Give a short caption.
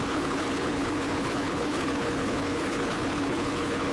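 Waverunner (personal watercraft) engine running under way.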